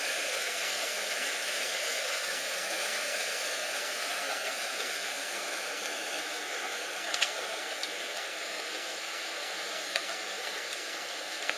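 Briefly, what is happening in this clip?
Steady rush of stream water flowing over rocks, with a few short, sharp knocks here and there.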